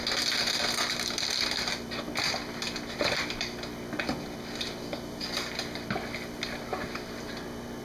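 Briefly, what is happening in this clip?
Handling clatter of plastic measuring cups at a wooden soap mould.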